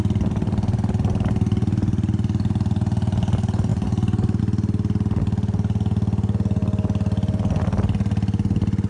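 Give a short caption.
Motorcycle engine running steadily at an even road speed while being ridden, heard from the bike itself.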